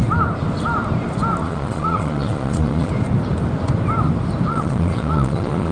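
A bird calling: a run of four evenly spaced arched calls, a pause, then three more, over a low steady rumble.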